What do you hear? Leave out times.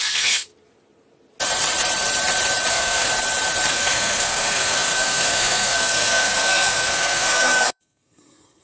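Electric drill boring into wood with large wood-boring bits, the motor whining steadily as the bit shaves the wood.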